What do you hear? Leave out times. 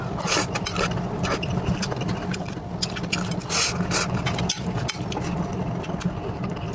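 Close-miked mukbang eating: chewing and mouth sounds, with a metal spoon scooping, clinking and scraping on a ceramic plate in scattered short clicks, over a steady low hum.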